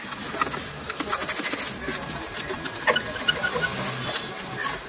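Cloth wiping and scrubbing over a car's painted metal body panel in irregular strokes, rubbing off grease grime loosened with sprayed diesel.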